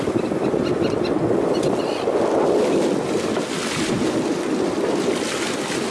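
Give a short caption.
Steady wind buffeting the microphone over the wash of sea water against a small fishing boat's hull.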